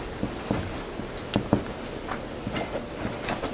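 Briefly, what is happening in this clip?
A Sharpie felt-tip marker writing on a large printed cutout board: faint, scattered short scratches and taps of the tip as letters are drawn, over quiet room tone.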